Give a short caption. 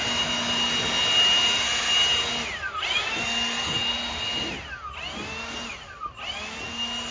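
Cordless battery leaf blower running with a steady high whine and a rush of air as it clears grass clippings off concrete steps.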